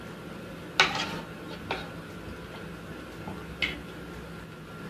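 Metal spoon clinking against dishes several times, sharp short clinks with a brief ring; the loudest comes about half a second in.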